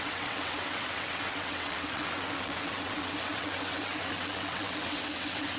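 Steady rushing background noise with a low hum that pulses rapidly and evenly, growing a little louder in the second half.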